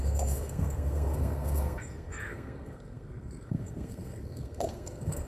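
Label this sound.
wind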